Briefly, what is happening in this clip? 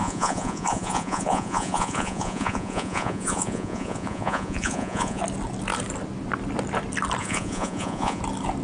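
Close-miked chewing of cold ramen noodles: a steady run of small wet smacks and clicks from the mouth.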